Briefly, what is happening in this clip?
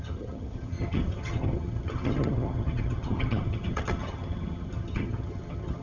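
Zremb passenger lift in operation.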